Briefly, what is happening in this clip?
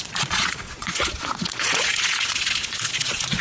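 Floam slime, packed with tiny foam beads and sequins, being squeezed, folded and pressed by hand. The beads give off dense, irregular crackling and crunching that comes in waves with each squeeze.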